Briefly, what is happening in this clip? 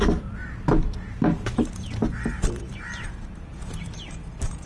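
Crows cawing.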